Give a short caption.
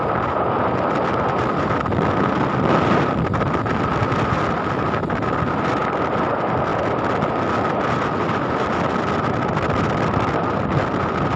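Moving motorcycle: wind rushing over the microphone and the engine running, with a steady high whine.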